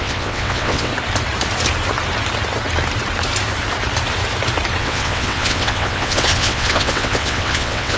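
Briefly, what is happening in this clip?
Forest rain ambience: steady rain with many scattered drop ticks over a low steady rumble.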